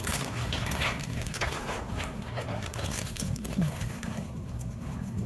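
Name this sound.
plastic bag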